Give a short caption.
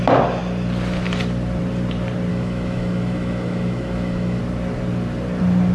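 Washing machine running.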